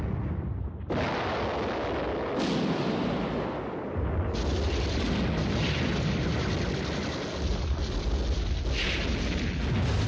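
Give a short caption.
Continuous battle noise: explosions and artillery fire with deep rumble and gunfire, loud throughout, changing abruptly several times as separate sections are cut together.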